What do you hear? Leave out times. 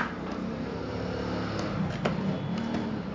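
A cardboard soundbar box being opened by hand, its plastic shrink-wrap and flap handled.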